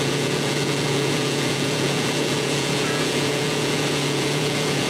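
Boat motor running steadily under way: an even, loud drone over a rushing noise.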